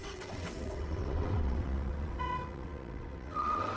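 Motor-vehicle noise: a car engine rumbling, a short beep about halfway through, then a steady high squeal near the end.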